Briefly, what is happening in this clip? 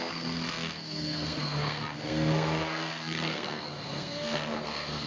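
Radio-controlled model helicopter in flight: a steady high whine from its motor over a low rotor hum. The sound swells and sweeps up and down in pitch several times as the helicopter passes and manoeuvres, and the whine dips briefly a few times.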